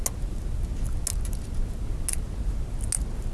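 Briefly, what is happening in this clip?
Irregular sharp crackles and small clicks of a phone's touchscreen digitizer and its 3M adhesive being peeled and pried away from the plastic frame, over a steady low hum.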